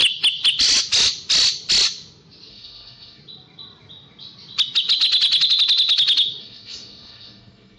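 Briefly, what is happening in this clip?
Cucak jenggot (grey-cheeked bulbul) singing loudly and fast.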